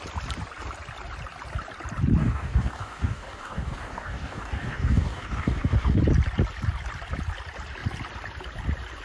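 Outdoor ambience: wind buffeting the microphone in a few irregular gusts over a faint steady hiss.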